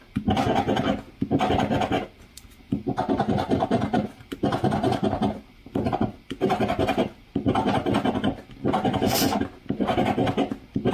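A scratcher coin scraping the coating off a scratch-off lottery ticket. It comes in about ten short bursts of rapid scraping, each under a second long, with brief pauses between them.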